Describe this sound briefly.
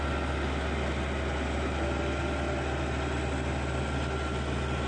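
Caterpillar D6G crawler bulldozer's diesel engine running steadily as the blade pushes wet soil.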